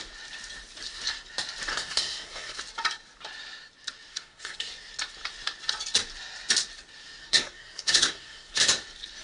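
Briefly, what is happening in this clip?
Paintball markers firing in rapid strings of sharp pops.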